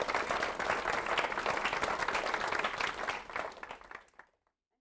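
Audience applauding in a meeting room, a dense patter of many hands clapping that fades out about four and a half seconds in.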